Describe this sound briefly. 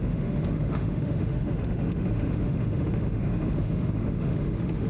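Steady, low cabin noise inside a Ryanair Boeing 737 on final approach, with engines and airflow over the extended flaps heard from a window seat beside the wing.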